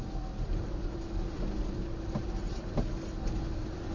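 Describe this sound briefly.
4x4 engine running at low revs as the vehicle crawls over a rocky track, a steady drone with small shifts in pitch, with scattered clicks and knocks over it.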